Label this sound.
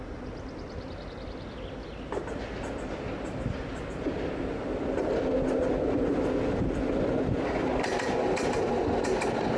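tram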